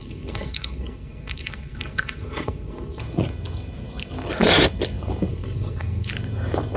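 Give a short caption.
Close-miked eating by hand of chicken in sweet soy sauce: chewing and biting, with scattered sharp clicks of uneven loudness.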